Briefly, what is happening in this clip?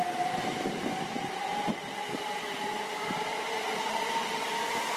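A Class 357 Electrostar electric multiple unit pulls away and accelerates past. Its traction motors whine in several tones that climb steadily in pitch as the train gathers speed, over a steady high tone.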